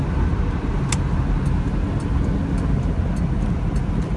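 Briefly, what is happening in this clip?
2002 Chevrolet Camaro SS's 5.7-litre LS1 V8 at a low-rpm cruise, heard from inside the cabin with tyre and road noise.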